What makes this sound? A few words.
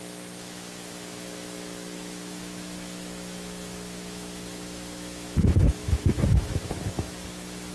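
microphone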